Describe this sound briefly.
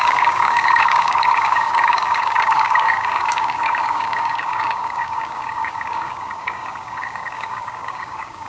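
A thrown chunk of ice sliding and skittering across a frozen pond's ice sheet: a ringing, whirring tone full of fast ticks that fades steadily as the chunk travels far out to the other side.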